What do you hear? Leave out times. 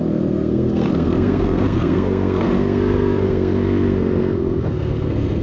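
Off-road trail motorcycle engine running on the move, its pitch rising and falling again and again as the throttle is opened and closed.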